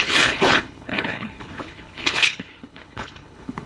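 Paper gift wrapping being torn and crinkled by hand in irregular rustling bursts, loudest in the first second, with one sharp snap about two and a half seconds in.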